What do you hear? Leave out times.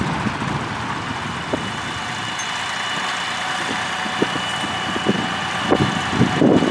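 A David Brown tractor's engine running steadily under load while pulling a mounted plough.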